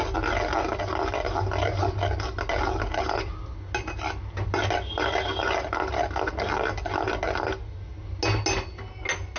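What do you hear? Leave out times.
Steel spoon stirring and scraping a thick frying onion-tomato masala in a metal pot, in stretches, with sharp clinks of the spoon against the pot.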